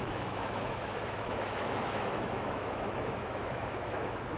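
Small sea waves washing against a rocky shore: a steady, even surf hiss.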